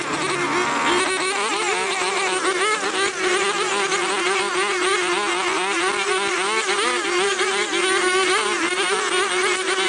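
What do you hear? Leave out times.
Petrol brush cutter's small engine running at high speed, its pitch wavering up and down as it cuts through dense overgrown grass.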